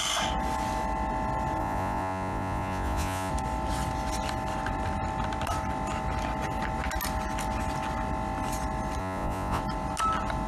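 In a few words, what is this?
film camera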